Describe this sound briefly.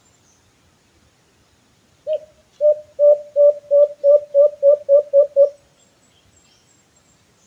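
A dove (alimokon) cooing.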